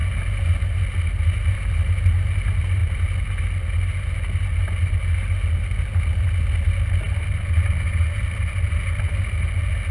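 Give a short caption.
Airflow rushing over a hang glider's wing-mounted camera in flight, heard as a steady, loud low rumble of wind noise.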